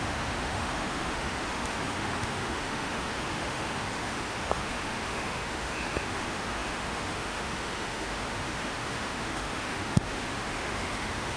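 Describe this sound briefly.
Steady rain falling on a pond's surface, an even hiss, with a few sharper single drop clicks standing out now and then.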